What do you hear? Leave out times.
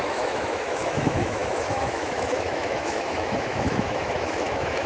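Steady rushing splash of lake fountain jets spraying water up, with people's voices in the background.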